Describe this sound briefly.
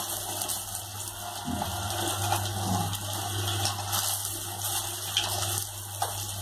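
Potato-stuffed bread roll deep-frying in hot oil: a steady sizzle and crackle of bubbling oil, with a low steady hum underneath.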